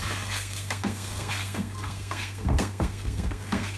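Hands kneading and pressing a sticky brown-bread dough in a stoneware mixing bowl: irregular soft knocks and scrapes of dough and hands against the bowl, the loudest a little under three seconds in. A low steady hum runs underneath.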